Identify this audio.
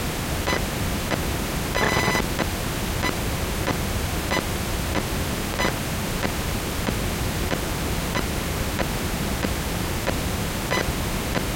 ems Smartphone
Electromagnetic waves of a smartphone recorded with a pickup.
smartphone, technology, electromagnetic-waves